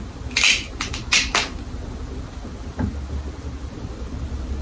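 A few faint, sharp cracks and clicks, three in the first two seconds and a lighter one near three seconds: pre-cracked king crab leg shell being broken open and handled.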